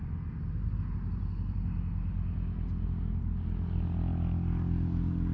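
A steady engine drone, a low even hum whose pitch shifts slightly about three and a half seconds in.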